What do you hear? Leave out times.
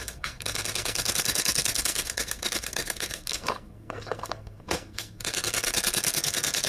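Canon camera shutter firing: a few single shutter clicks.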